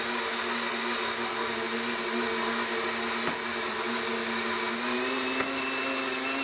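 K-Tec Champ HP countertop blender running steadily, blending a fruit-and-vegetable smoothie. The motor's whine steps slightly up in pitch about five seconds in.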